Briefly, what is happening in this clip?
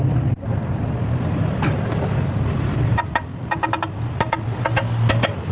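Ratchet wrench tightening the bolts of an engine's timing chain cover.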